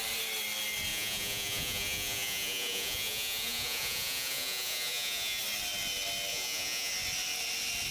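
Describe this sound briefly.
A 4-inch HL Premier DG 850 angle grinder cutting through a 25 mm steel bar: a continuous loud grinding screech, its whine wavering up and down in pitch as the disc bites under load.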